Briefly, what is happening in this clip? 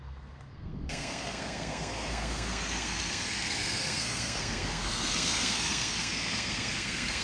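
Street traffic going by: several vehicles pass one after another, each a swelling tyre-and-engine hiss that falls in pitch as it goes past.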